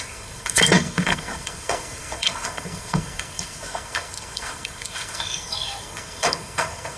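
Cast-iron burner lifted with pliers out of a plastic tub of liquid: a splash and a clatter of metal against the tub about half a second in, followed by a few lighter knocks and drips.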